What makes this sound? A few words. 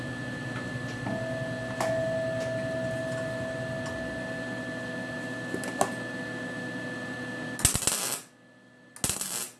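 MIG welder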